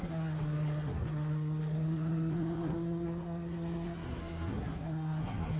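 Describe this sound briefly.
Nissan Sentra SE-R race car's engine heard from inside the cabin, running hard at high revs with its pitch climbing slowly as it pulls through the gears.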